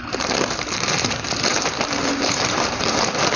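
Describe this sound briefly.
Mouth-close chewing of a mouthful of instant noodles.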